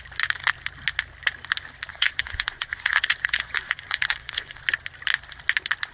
Bayfront Park, Longboat Key, Florida, USA - Bayfront Park
Underwater hydrophone recording of pistol shrimp and soniferous fish off dock in Bayfront Park.